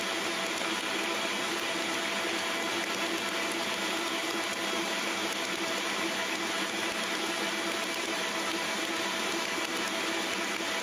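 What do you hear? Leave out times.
Stand mixer running steadily, its motor giving a constant whine as it kneads a very wet, 100% hydration pizza dough in the steel bowl.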